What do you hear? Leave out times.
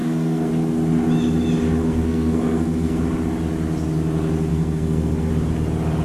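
A steady engine hum, a motor running at a constant speed.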